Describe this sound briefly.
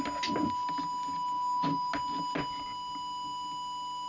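Steady, unchanging test tone from an audio oscillator, fed into the CB transmitter's microphone input so that its deviation can be measured and set.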